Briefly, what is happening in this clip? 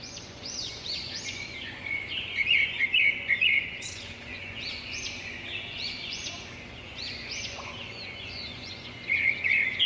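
Birds calling.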